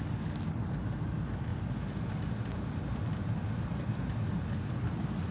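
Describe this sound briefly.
Road and engine noise of a moving car heard from inside the cabin, a steady low rumble.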